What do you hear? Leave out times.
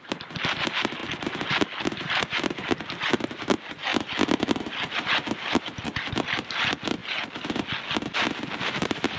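Aerial fireworks display: a dense, rapid string of bangs, pops and crackles from bursting shells and ground-fired effects, with no pause.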